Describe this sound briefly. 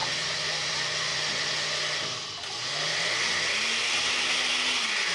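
Countertop blender running, grinding rolled oats into flour.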